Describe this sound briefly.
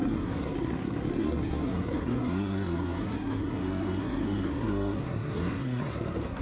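Honda CRF450X dirt bike's single-cylinder four-stroke engine on a motocross lap, its pitch rising and falling over and over as the throttle is opened and shut through the jumps and corners.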